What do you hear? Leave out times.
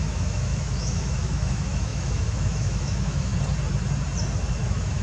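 Outdoor ambience.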